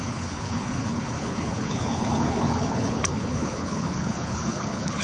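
Steady low rumbling outdoor background noise, with a sharp click about three seconds in and a short high-pitched call near the end.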